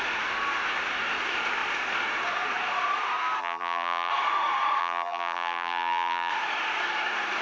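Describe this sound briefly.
A large audience applauding steadily and at length.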